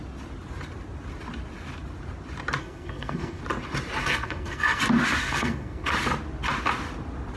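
A cotton pillowcase rustling and rubbing as it is pulled and stretched over the rim of a plastic 5-gallon bucket: a run of short rustles and scrapes starting about three seconds in, loudest about five seconds in.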